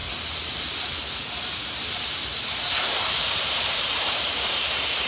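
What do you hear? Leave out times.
An airbrush hisses as it sprays paint.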